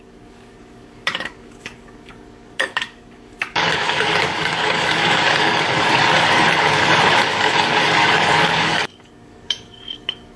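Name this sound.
blender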